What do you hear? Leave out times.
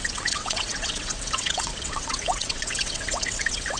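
Steady trickling water with many small, irregular drips and splashes.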